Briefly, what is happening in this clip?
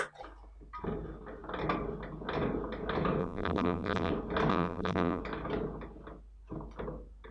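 Metal parts of shop machines being handled and adjusted by hand. It starts with a couple of sharp clicks.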